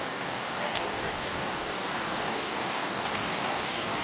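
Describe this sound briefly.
Creek water running steadily, an even rushing hiss.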